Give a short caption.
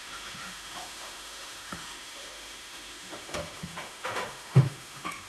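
Chicken breast fillets sizzling in hot oil in a frying pan.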